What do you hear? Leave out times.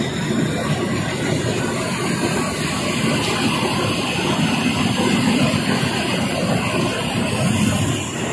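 Ship's deck belt conveyor running loaded with woodchips: a steady rumbling rattle of belt and rollers.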